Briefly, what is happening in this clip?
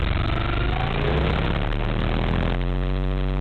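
HK-500GT electric RC helicopter spooling up, heard from a camera mounted on the airframe.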